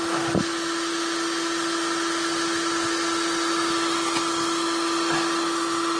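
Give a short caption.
Black & Decker KX1600 1400 W heat gun running steadily: a constant fan-motor hum and whine over the hiss of blown air.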